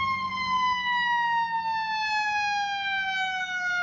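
Siren of an approaching fire department paramedic truck, one long wail falling slowly in pitch, over the low rumble of passing traffic.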